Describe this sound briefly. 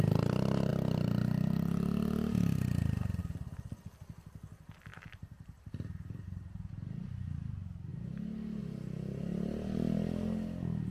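Honda Monkey 125's single-cylinder four-stroke engine revving as the bike pulls away, its pitch rising and falling through the gears.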